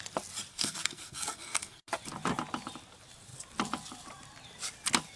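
A cleaver chopping raw fish into steaks on a wooden chopping board: a run of sharp, irregular knocks.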